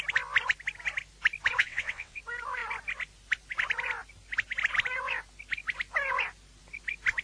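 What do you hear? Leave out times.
Female common quail calling: a rapid run of short, harsh call notes, repeated in quick clusters with brief pauses.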